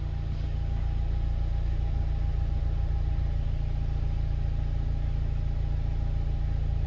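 2014 Volkswagen Jetta's 1.8-litre turbocharged four-cylinder engine idling steadily, heard at the twin exhaust tips.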